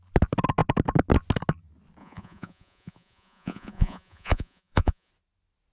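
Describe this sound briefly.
A loud knock and low rumble.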